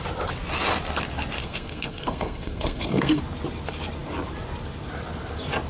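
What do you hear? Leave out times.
Flathead screwdriver scraping and clicking faintly as it pries at a factory jounce bumper pressed into its socket above a pickup's rear axle.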